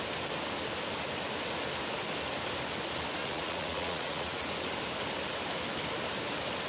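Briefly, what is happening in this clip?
Mountain stream rushing over boulders and small cascades.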